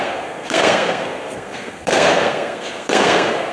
Soundscapes > Urban
Fireworks going off in Nõmme, Tallinn, Estonia. Originally recorded on January 1st at approximately 0:00-1:00 (12pm-1am). Firstly you can hear close fireworks and later distant ones.
bang, distant, explosion, firework, fireworks, new-year, pyrotechnics, rocket